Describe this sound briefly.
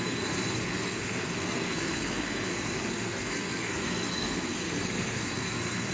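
Steady, unbroken machinery noise from a rubber hose extrusion production line, with a thin high whine running through it.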